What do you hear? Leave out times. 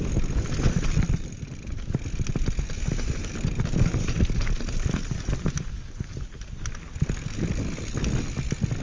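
Mountain bike riding down a dirt forest singletrack: a continuous rough rumble of tyres on dirt and the bike rattling over bumps, rising and falling with the terrain, with scattered sharp clatters.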